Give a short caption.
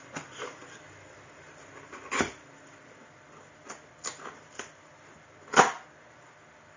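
Handling noises: a series of light clicks and taps as hard plastic parts are moved and set down, with two sharper knocks.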